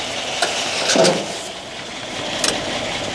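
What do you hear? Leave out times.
Old Ford F-250 pickup's engine idling steadily.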